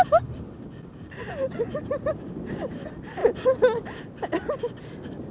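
A high-pitched voice close to the microphone gives four short bursts of quick, rising syllables, like breathless laughing, over a low rush of wind on the microphone.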